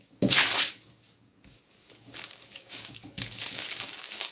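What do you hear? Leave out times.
Bread dough being kneaded by hand on a floured sheet of wax paper, the paper rustling and crinkling with each push and fold.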